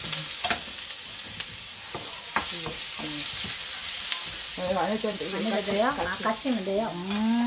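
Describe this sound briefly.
Sliced onion and carrot sizzling in a nonstick wok as a wooden spatula stirs them, with scattered clicks of the spatula against the pan.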